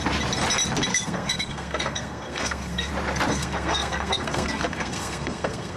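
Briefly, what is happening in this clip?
Steady low drone of a work boat's engine, with frequent irregular clinks and knocks on top.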